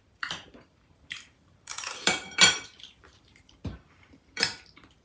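Metal cutlery clinking against crockery during a meal: a handful of short, separate clinks, with the loudest cluster in the middle.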